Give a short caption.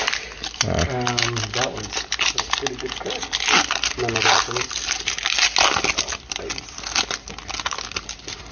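Foil trading-card pack crinkling as it is torn open and handled.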